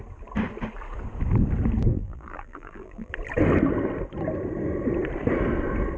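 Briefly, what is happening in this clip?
Muffled churning and gurgling of water heard by a submerged camera, surging and easing irregularly as it moves through the water.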